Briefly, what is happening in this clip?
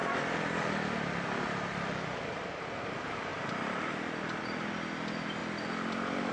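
Motorcycle engine running under a steady rush of wind and road noise as it rides through city traffic. The engine note rises and falls.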